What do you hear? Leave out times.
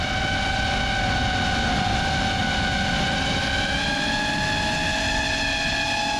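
FPV quadcopter's brushless motors (2207, 1750KV) whining steadily with propeller wash, several close tones from the motors running at slightly different speeds.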